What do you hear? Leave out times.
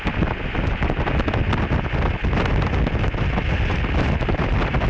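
Loud wind buffeting the microphone of a camera held outside a moving Land Rover Defender, with the vehicle's running noise underneath.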